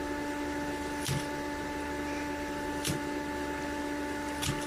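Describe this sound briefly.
LG WD-14370FD front-loading washing machine tumbling a wet wash load.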